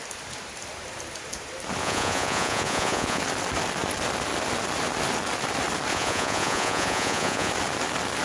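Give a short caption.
Rain falling.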